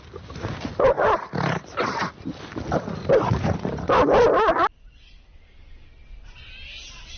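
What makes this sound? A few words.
dog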